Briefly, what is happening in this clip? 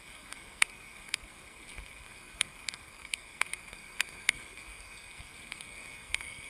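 Muddy creek in flood rushing past its banks, a faint steady hiss of fast water. A low wind rumble sits on the microphone, with scattered sharp ticks throughout.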